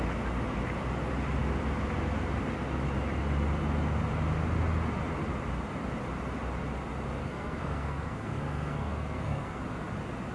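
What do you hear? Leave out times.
Low, steady engine rumble of distant motor traffic.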